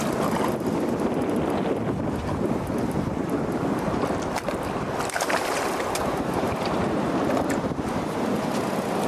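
Wind buffeting the microphone over choppy open water, with waves washing against a small fishing boat's hull. A few short, sharp sounds cut through near the middle.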